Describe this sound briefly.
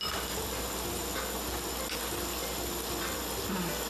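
Hot pot broth simmering in a divided stainless-steel pot: a steady quiet bubbling hiss with a few faint clicks scattered through it.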